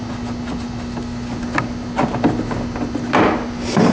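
A few light clicks, then two sharp knocks near the end, from a Torx screwdriver working a screw out of a golf cart's plastic dash panel. A faint steady hum runs underneath.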